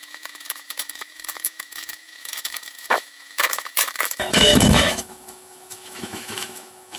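Hands handling a wired mains plug and small tools on a cardboard-covered table: a run of light clicks and rustles, then one loud clatter about four and a half seconds in as things are put down, followed by faint shuffling.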